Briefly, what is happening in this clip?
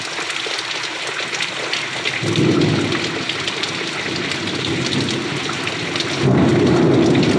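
Heavy rain falling steadily and splashing into standing puddles, with rumbles of thunder.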